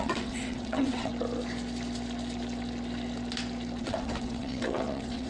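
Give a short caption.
Kitchen clatter.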